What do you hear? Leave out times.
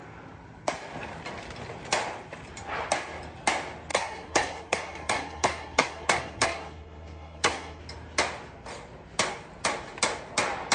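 Hand hammer striking a stainless steel sheet, folding its edges over a steel frame to form a gas stove body.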